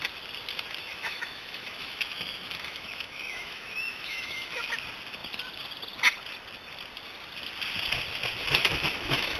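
Griffon vultures squabbling over a carcass: harsh calls and scattered clicks and knocks, with one sharp click about five and a half seconds in and busier, louder activity near the end.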